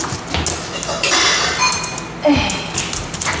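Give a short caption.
Scattered clicks and knocks of a small dog's claws and slippered footsteps on a hardwood floor.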